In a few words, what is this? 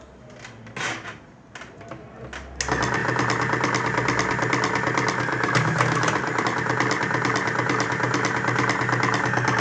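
cigarette filling machine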